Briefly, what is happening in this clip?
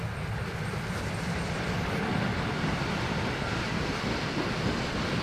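Steam locomotive hauling passenger coaches passing by on the track.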